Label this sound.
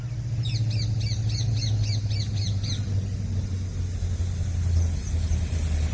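diesel locomotive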